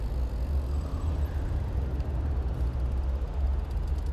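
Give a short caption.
Steady low rumble of a mountain bike rolling along a city pavement.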